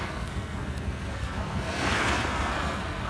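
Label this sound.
sea waves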